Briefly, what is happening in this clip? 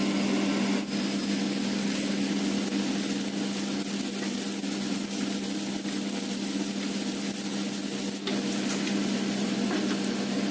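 A wooden spatula stirring and scraping a ground-meat filling in a large non-stick pan, over a steady low hum.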